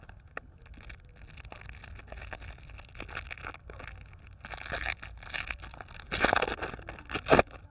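Clear plastic lollipop wrapper crinkling and crackling as it is pulled off the candy, with the loudest crackles near the end.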